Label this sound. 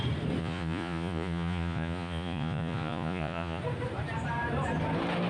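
vehicle engine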